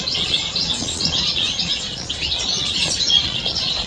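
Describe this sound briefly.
A mixed flock of small aviary finches, zebra finches among them, chirping and calling continuously over one another in a dense, high-pitched chatter.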